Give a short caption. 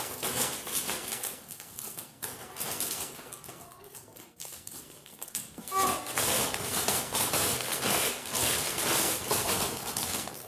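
Popcorn being chewed right next to the microphone: rapid, noisy crunching in two long spells.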